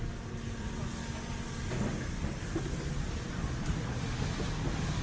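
Street ambience with a vehicle engine running steadily, a low hum under a general wash of traffic noise.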